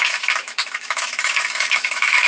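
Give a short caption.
A spoon stirring and beating in a glass mixing bowl, working a whisked egg into creamed butter and sugar.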